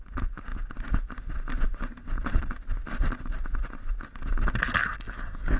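Rustling and scraping of undergrowth and conifer branches brushing against a body-worn camera as the wearer pushes through brush, full of crackling twig snaps and footfalls, with wind and handling rumble on the microphone.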